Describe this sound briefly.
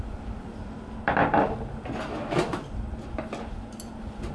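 Metal pot and kitchen utensils clinking and knocking, a handful of separate sharp strikes spread out with pauses between them, over a steady low hum.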